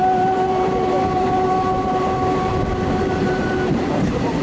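Passenger train running, heard from a coach window, with the locomotive horn sounding one long steady note that cuts off about four seconds in.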